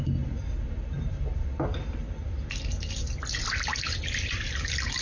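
Water poured from a glass measuring jug into a glass mixing bowl over crumbled fresh yeast, splashing for about two and a half seconds from about halfway in. Before the pour there are light knocks of glassware.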